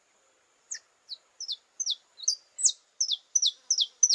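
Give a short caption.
Saffron finch singing.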